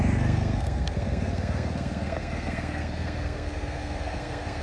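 Jeep Wrangler Rubicon's engine running as the 4x4 crawls slowly over rocky off-road ground, a little louder for the first second and then steady.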